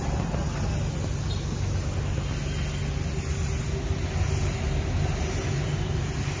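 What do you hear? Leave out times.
Steady low mechanical hum of a running motor.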